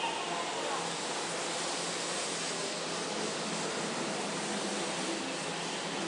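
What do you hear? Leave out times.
Keihan 2200-series electric train pulling out of a station.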